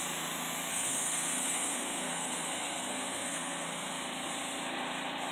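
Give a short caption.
Pressure washer running steadily, its small engine humming under the hiss of the high-pressure water jet spraying a car.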